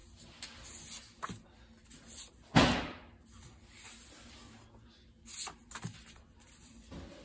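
Loose paper notecards being leafed through and set down on a wooden tabletop: soft rustles and light taps, with one sharp, much louder knock about three seconds in.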